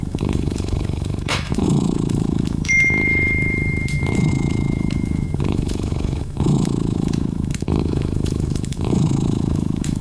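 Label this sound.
cat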